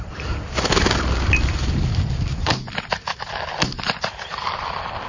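Two shotgun shots about a second apart, fired at a quail flushed from a bird dog's point.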